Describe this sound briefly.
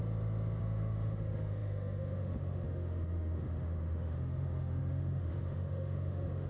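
BMW F800R's 798 cc parallel-twin engine running under way, its pitch slowly rising and falling.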